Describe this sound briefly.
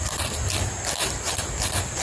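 A hand-held fire-starting striker scraped over and over onto tinder.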